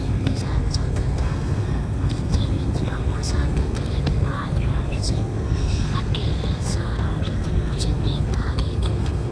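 A steady low rumble with many short, faint, indistinct voices scattered over it.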